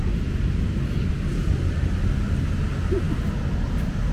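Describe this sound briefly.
Steady low outdoor rumble with no clear pitch.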